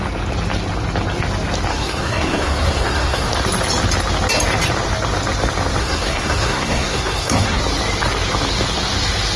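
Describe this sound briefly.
Puris deep-frying in hot oil in an iron kadai: a steady sizzle, broken by several sharp clicks.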